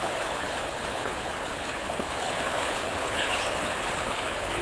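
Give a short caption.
Steady wash of small waves breaking on a sandy beach.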